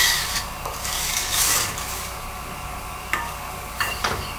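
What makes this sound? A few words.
wooden spoon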